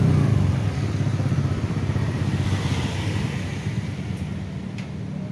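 Motor scooter engine running at a steady idle, a low rapid pulsing that slowly fades away over the last few seconds.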